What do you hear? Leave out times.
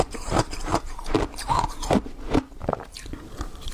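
Close-miked crunching and chewing of a block of frozen slushy ice: a continuous run of rapid, crisp crunches as it is bitten and chewed.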